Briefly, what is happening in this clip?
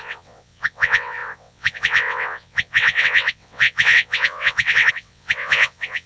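Common quail calling: rapid runs of sharp clicking notes alternating with harsher rasping calls.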